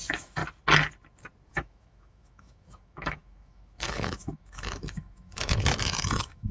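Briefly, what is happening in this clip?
A tarot deck being shuffled and handled by hand.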